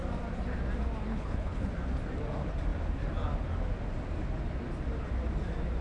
Seminární zahrada, Horní, Horní Brána, Český Krumlov, Czechia - Night Bells in Český Krumlov
Recording of bells from observation platfrom/view point Seminární zahrada.
Jihozápad, Česká republika, 18 August, 22:51